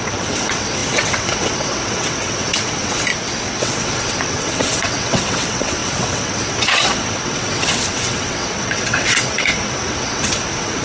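Steady high-pitched drone of forest insects, with scattered light clicks and knocks of sticks being handled on the ground, the loudest a sharp knock about halfway through.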